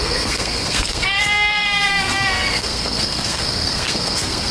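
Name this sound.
sheep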